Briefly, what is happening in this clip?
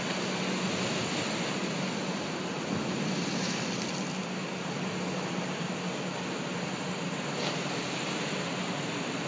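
Surf on a bay shore: a series of waves breaking and washing onto a rock-lined shoreline, a steady rush of water throughout.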